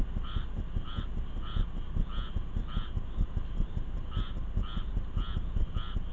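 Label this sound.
frog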